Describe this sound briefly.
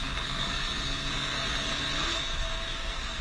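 Motorcycle engine running while under way.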